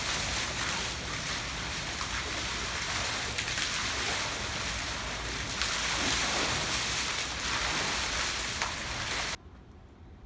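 Steady rush and splash of flowing water in an animal exhibit pool, stopping abruptly near the end.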